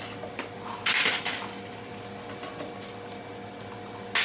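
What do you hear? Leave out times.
Small metallic clicks and clinks of a hand tool working the rear brake caliper bolts.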